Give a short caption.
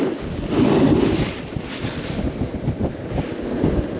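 Wind buffeting a moving camera's microphone, mixed with the scrape of snowboard edges over groomed snow, swelling and fading in surges.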